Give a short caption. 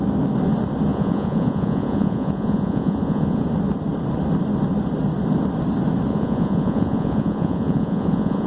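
Airbus A321's jet engines at low taxi thrust, heard inside the cabin over the wing: a steady low drone that holds at one level throughout.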